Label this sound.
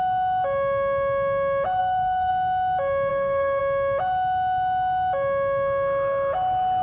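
crossing alarm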